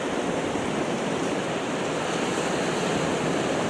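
Steady rush of sea surf washing over a rocky shoreline.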